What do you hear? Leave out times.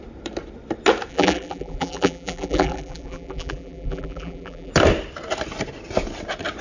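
Cardboard window box of a diecast model car being handled and opened by hand.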